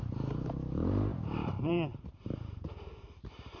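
KTM dirt bike engine running low, then cutting out about a second in, after a steep hill climb. Quieter scuffling follows.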